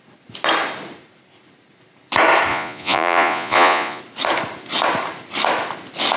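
Chef's knife slicing a raw fennel bulb on a cutting board. There is one cut about half a second in, then after a short pause a steady run of about seven cuts, roughly one and a half a second, each ending in a sharp click of the blade on the board.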